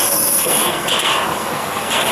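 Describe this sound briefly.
Old Coleman pressurized liquid-fuel camp stove with its fuel valve open, the gas hissing steadily at the burner during its first minute of warm-up.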